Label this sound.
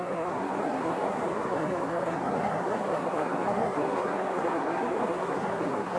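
rushing noise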